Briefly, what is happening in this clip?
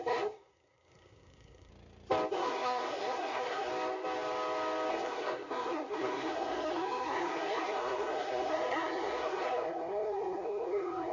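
Nathan Airchime K5LA five-chime air horn from a 1977 Amtrak FL9, sounding a chord.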